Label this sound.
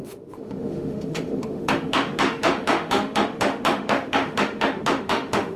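hammer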